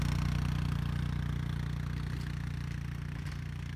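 Honda Foreman 450 ATV's single-cylinder engine running steadily as the four-wheeler plows snow, growing fainter as it drives away.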